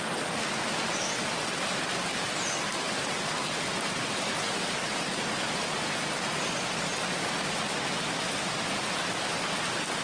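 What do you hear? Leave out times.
Steady rain falling, an even hiss of drops that never lets up.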